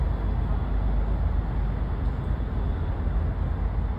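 MBTA Commuter Rail push-pull train pulling away from the platform, a steady low rumble of the train on the track.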